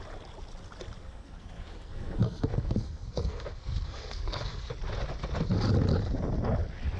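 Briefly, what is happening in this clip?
Water splashing and sloshing against a surfboard as a surfer paddles through the surf with his arms, picked up close by a pole-mounted action camera, with gusts of wind on the microphone.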